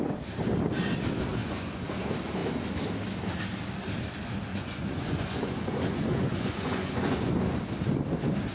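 Freight train of covered hopper cars rolling past with a steady, loud rumble of wheels on rail. Thin high wheel squeals come through between about a half and four and a half seconds in.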